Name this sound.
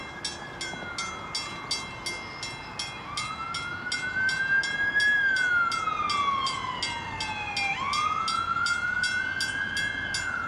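crossing bell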